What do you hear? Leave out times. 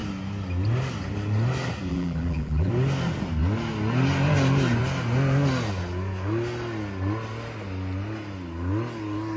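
Can-Am side-by-side engines revving hard on rock-ledge climbs.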